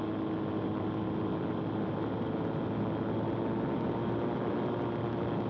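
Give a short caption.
Bensen B8M gyrocopter's engine and pusher propeller being throttled up.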